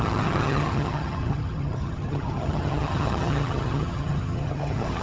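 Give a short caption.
Small waves washing up a sandy shore.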